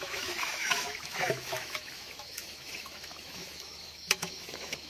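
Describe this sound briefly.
Water sloshing and splashing in irregular bursts, with leaves swishing and rustling as someone moves through flooded marsh weeds. A couple of sharp knocks stand out, and a steady high background hum runs underneath.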